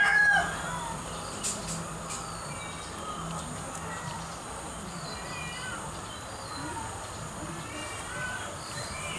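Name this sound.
bird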